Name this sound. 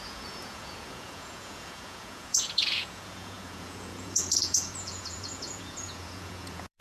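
robin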